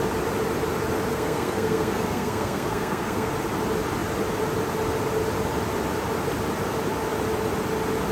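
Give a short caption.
Tunnel car wash equipment running: a steady hiss of water spraying over a passing car under a constant machine hum with a mid-pitched tone.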